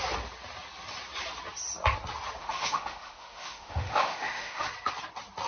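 A large rolled diamond painting canvas and its stiff protective release sheet being unrolled and smoothed by hand: paper-like rustling and crinkling, with a few sharper crackles.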